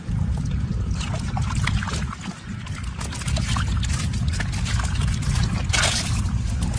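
Water trickling and sloshing with small clicks and a short splash about six seconds in, over a steady low rumble.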